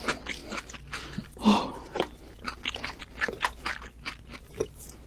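Close-miked chewing of a mouthful of crisp leafy microgreens, a quick run of small wet crunches and clicks, with one louder crunch about one and a half seconds in.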